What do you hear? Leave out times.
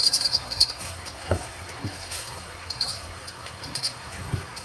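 Teddy bear poodle spinning after her tail on carpet: repeated quick bursts of light clicking and rattling, with a few soft thumps.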